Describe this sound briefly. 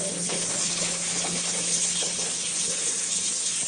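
Steady hiss and low hum of a pot cooking on a lit gas stove burner, with a spoon stirring in the metal pot.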